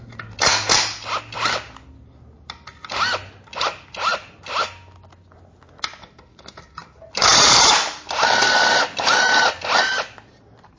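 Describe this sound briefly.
Cordless impact driver running out the skid plate bolts in four short runs.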